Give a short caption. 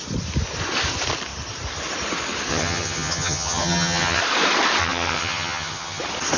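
Small open motorboat on the water.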